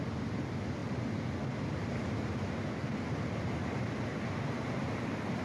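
Steady rush of a shallow river flowing over rock ledges and small rapids.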